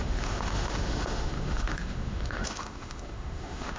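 Handling and movement noise from a handheld camera: scattered light crackles and clicks over a low rumble.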